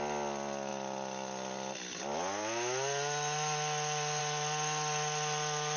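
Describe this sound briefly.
Stihl MS 210 two-stroke chainsaw cutting through a thick log, the engine held high under load with its pitch dipping and climbing back several times as the throttle is eased and reopened.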